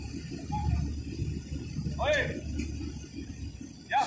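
Low, steady rumble of idling and slow-moving vehicles in the street, fading near the end. A brief voice sound cuts in about two seconds in.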